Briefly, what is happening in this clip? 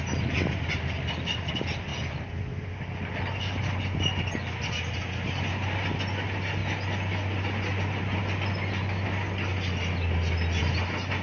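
Komatsu D31PX crawler bulldozer at work: its diesel engine runs with a steady low drone while the tracks give many small clicks and knocks.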